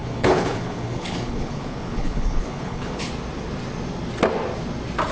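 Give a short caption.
Dough being set and pressed into a clear plastic tub on a stainless steel worktable.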